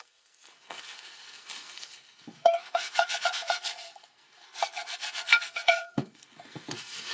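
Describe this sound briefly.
Paper towel rubbing and wiping over a wet metal cowbell to dry it, a rustling scrape in short strokes with small knocks. Now and then the bell gives a brief metallic ring.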